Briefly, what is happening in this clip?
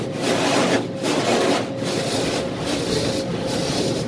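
Automatic car wash spraying water and scrubbing over the car, heard from inside the cabin as a dense wash with a steady hum underneath.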